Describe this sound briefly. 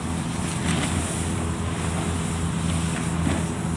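A steady low engine hum.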